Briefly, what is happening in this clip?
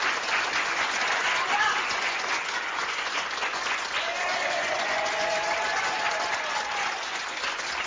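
A roomful of people applauding, the clapping starting abruptly and keeping up steadily.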